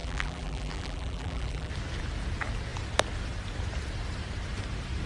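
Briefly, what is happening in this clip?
A steady hiss of falling rain, with a few sharp taps now and then.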